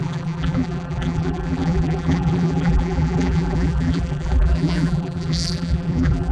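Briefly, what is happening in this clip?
Car engine running and tyres rolling over a concrete road, heard from inside the car's cabin: a steady low hum with scattered small clicks and knocks.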